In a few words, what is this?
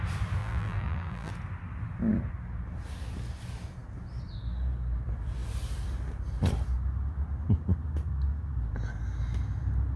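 road traffic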